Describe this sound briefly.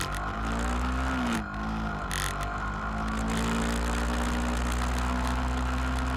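Motorcycle engine pulling through the gears at road speed.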